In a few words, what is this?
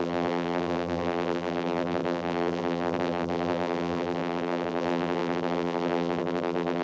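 stream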